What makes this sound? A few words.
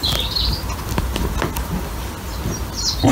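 bird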